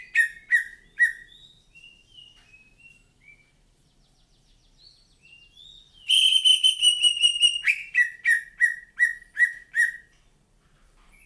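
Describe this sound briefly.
Caged male green leafbird (cucak ijo) singing in three loud bursts, each a fast string of sharp, repeated notes in the harsh, rapid-fire 'nembak' style, with soft scattered chirps between the bursts.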